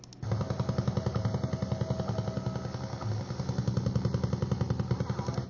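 Shortwave radio recording of the Soviet Duga-3 over-the-horizon radar, the "Russian Woodpecker", interfering with WWVH, played back through computer speakers. It is a rapid, even tapping of about ten pulses a second with a faint steady tone beneath, starting just after a mouse click, lasting about five seconds and cutting off abruptly.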